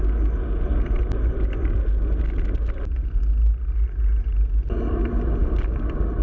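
Wind buffeting a mountain bike's handlebar-mounted camera microphone while riding on a paved road, a steady low rumble with road noise. It eases a little past two and a half seconds in and comes back at full strength about four and a half seconds in.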